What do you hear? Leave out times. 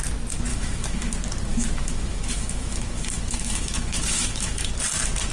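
Foil booster-pack wrapper of Pokémon trading cards being torn open and crinkled by hand.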